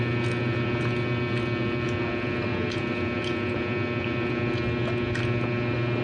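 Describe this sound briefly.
Steady electrical hum throughout.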